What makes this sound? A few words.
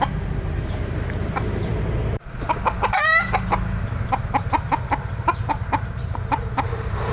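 rooster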